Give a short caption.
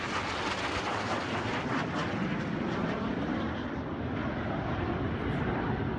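A jet aircraft trailing smoke flies low overhead.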